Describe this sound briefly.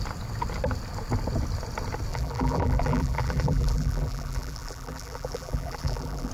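Underwater handling noise from a freediving spearfisherman's speargun and gear: irregular knocks and bumps over rushing water noise.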